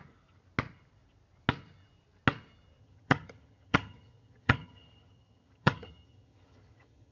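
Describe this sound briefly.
Basketball bouncing on a concrete driveway, dribbled in irregular runs of sharp bounces, many with a short ringing ping.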